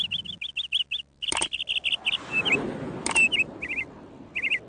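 Birds chirping in quick runs of short, high notes, with two sharp clicks, one about one and a half seconds in and one just after three seconds.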